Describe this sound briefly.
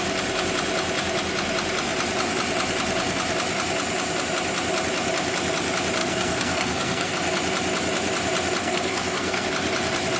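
Hightex 7273 PLK computerized pattern sewing machine stitching a box-X pattern through four layers of heavy-duty webbing, needle running at a steady, fast stitch rate.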